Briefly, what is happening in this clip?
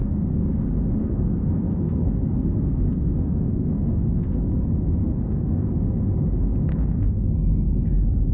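Steady, loud low rumble of a moving vehicle, with faint voices in the background.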